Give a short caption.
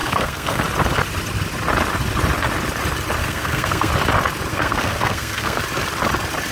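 Small motorcycle engine running while riding along a road, under a steady rush of wind and road noise over the microphone.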